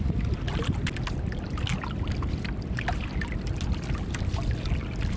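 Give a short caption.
Wind noise on the microphone over water slapping and lapping against the hull of a small outrigger boat on choppy sea, with irregular small splashes.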